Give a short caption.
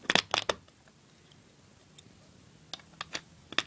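Plastic Lego bricks clicking as they are handled and pressed onto a baseplate.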